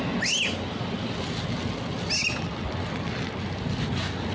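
Two short, high squealing calls from long-tailed macaques, each rising and falling in pitch, about two seconds apart.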